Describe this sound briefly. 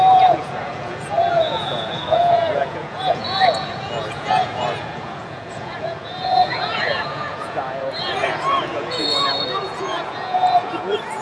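Wrestling arena ambience: voices shouting from around the mats, with sudden thuds and scattered short high-pitched tones.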